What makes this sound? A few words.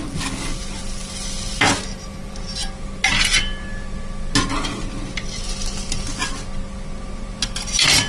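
cooking utensils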